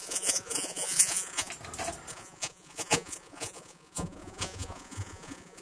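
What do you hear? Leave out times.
Keys jangling and clicking at the ignition.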